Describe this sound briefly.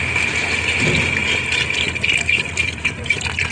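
Water poured in a stream into a metal pot of fried chicken and tomato masala, splashing onto the meat and sauce. This is the stage where water is added to the chicken before it is brought to the boil for biryani.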